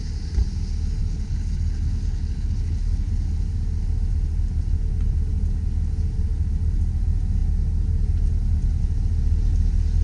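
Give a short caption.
Chevrolet Silverado 2500 pickup's engine idling, a steady low-pitched hum.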